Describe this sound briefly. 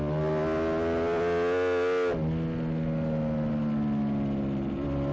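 Ducati Panigale V4 R's V4 engine at full race pace, heard from the bike itself: the note climbs under throttle, falls away into corners and builds again.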